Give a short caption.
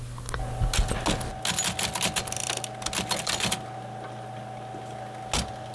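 Typewriter keys striking in two runs of rapid typing.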